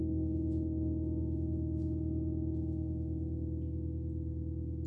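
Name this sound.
gong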